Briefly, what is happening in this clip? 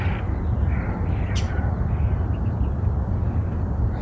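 Common starlings calling from a tree.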